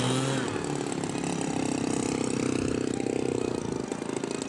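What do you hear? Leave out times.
Large-scale radio-controlled airplane's engine running throttled back on a landing approach and touchdown.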